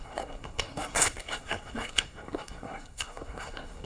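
Close-up mouth sounds of eating rice noodle soup with beef stew: wet chewing and noodle slurping, heard as a scatter of irregular small smacks and clicks.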